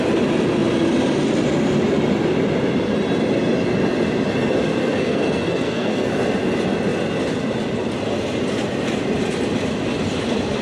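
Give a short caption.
A train's cars rolling past close by, the wheels clattering over rail joints in a steady stream of clicks.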